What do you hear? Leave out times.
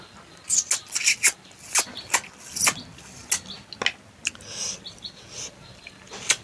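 A person eating rice and pork with her hand: faint, irregular wet clicks and smacks of chewing and of fingers working the food on the plate.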